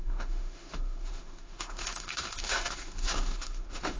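Foil trading-card pack wrappers crinkling and tearing under gloved hands, with cards being handled: scattered crackles at first, then a dense run of crinkling from about two seconds in, loudest just before the end.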